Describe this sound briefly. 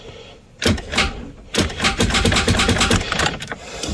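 Clicks, knocks and rustling in a pickup cab as the steering column and controls are handled.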